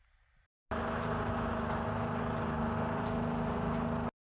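Light armoured wheeled vehicle's engine running steadily with a constant hum as it drives through snow. It starts abruptly about a second in and cuts off suddenly near the end.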